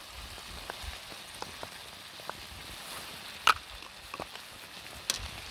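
A pan of tomato sauce and diced peppers sizzles and simmers over a wood fire in a small metal camp stove, with a steady fizzing hiss and the fire crackling in scattered pops. One sharp crack comes about three seconds in and another near the end.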